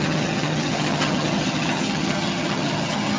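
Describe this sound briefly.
Belt-driven cast-iron masala grinding mill running under load, grinding seeds fed from its hopper: a steady hum over a constant grinding noise.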